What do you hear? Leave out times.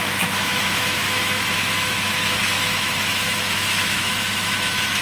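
Fendt Vario 716 tractor's six-cylinder diesel running steadily as it tows a Pöttinger Europrofi 2 loader wagon across the field, with a steady whine over the engine hum, slowly fading as it moves off.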